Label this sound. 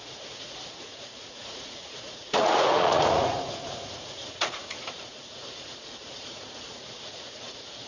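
pistol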